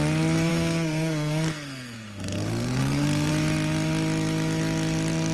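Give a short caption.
Echo 26cc two-stroke brush cutter engine running and being revved.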